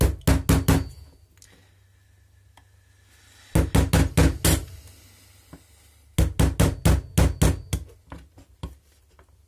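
Small hammer tapping a thin blade into the welded seam of a plastic wall-wart adapter case to split it open, in three quick runs of sharp taps, about four or five a second, with pauses between, then a few lighter taps.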